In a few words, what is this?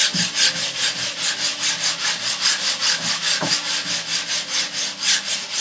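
hand sanding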